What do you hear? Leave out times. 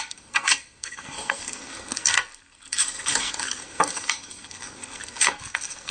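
Irregular metallic clicks, clinks and scrapes as the circuit board of a small grid-tie inverter is worked loose inside its aluminium case, which doubles as the heat sink, to slide it out.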